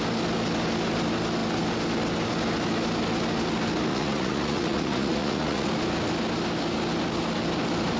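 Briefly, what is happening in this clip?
The 1932 Burmeister & Wain double-acting two-stroke diesel engine running steadily: a loud, even mechanical drone with a steady low hum.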